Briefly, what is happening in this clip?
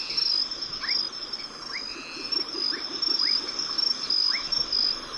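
Rainforest insect chorus: a steady high-pitched trill throughout, with many short chirps scattered over it.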